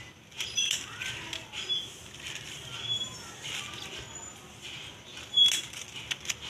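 Pair of scissors snipping lemon tree shoots: two sharp snips, one about half a second in and one about five and a half seconds in, with a few faint blade clicks after the second.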